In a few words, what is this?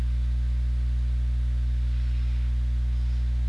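hum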